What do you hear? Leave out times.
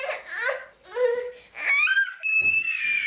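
A one-year-old boy crying and fussing while being carried in a baby carrier: several short cries.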